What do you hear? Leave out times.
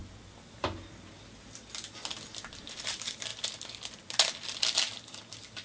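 Two light knocks early on.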